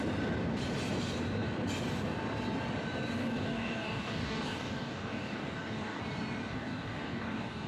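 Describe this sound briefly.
Double-stack intermodal container freight train rolling past: the steady rumble and clatter of steel wheels on the rails as the well cars go by.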